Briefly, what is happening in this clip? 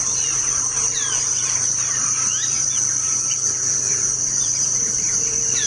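A steady, high-pitched insect chorus drones throughout.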